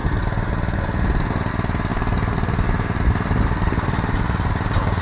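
Earthquake Victory rear-tine tiller's small gasoline engine running steadily, just after a cold start, with the throttle set about midway between turtle and rabbit.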